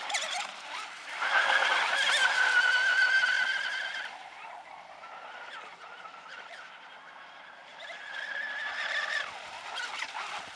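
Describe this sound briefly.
Six-cell electric RC catamaran racing boat at full speed.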